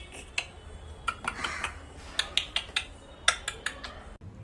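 Dishes and kitchen utensils clinking and clattering in a string of short, irregular clicks.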